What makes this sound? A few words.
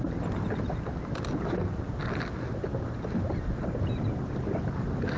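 fishing gear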